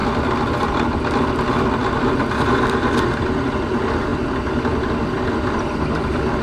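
Drill press motor running steadily while the bit bores the first hole into a round wooden blank.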